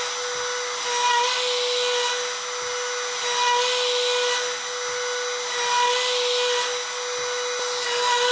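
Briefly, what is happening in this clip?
Makita trim router running at a steady high-pitched whine while cutting across a wooden board to flatten it, guided along a rail.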